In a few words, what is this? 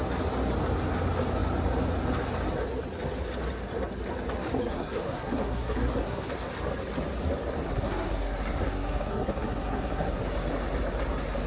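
wind, boat engine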